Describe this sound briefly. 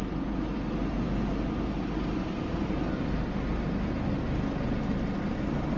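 Dennis Dart SLF bus heard from inside the saloon while driving, its rear engine and cooling fan giving a steady low running noise.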